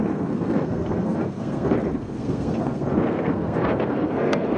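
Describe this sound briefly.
Wind blowing across the microphone: a steady rushing noise.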